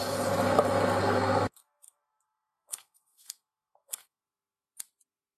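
Metal lathe running and cutting a brass workpiece, steady and loud, stopping abruptly about one and a half seconds in. After it, only a few faint short clicks and rustles of small hand work follow.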